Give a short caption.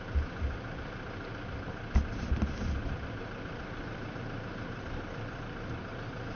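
A vehicle engine idling steadily.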